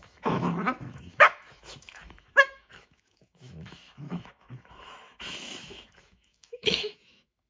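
A golden retriever and a Cavalier King Charles spaniel puppy play-wrestling: low play growls and grumbles, starting about half a second in, broken by three short, sharp yips.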